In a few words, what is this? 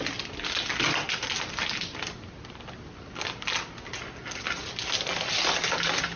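bag rustling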